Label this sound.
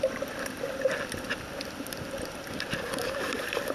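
water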